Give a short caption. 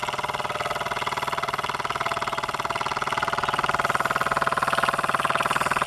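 Mamod SE1 toy steam engine, a single oscillating cylinder turning a flywheel, running steadily at speed with a rapid, even mechanical beat.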